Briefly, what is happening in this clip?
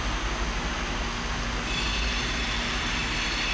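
An ICE-T high-speed train at a platform.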